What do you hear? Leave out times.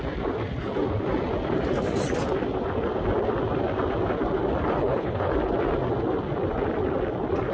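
Wind buffeting a helmet-mounted phone's microphone in a steady low rumble while walking along a marina's floating dock.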